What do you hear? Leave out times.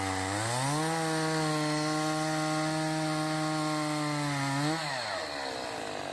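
Gas chainsaw running with its pitch rising and falling as the throttle is worked, dipping now and then.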